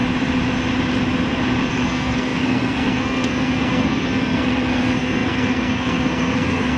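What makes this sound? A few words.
engine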